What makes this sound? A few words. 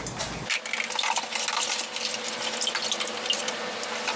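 water splashing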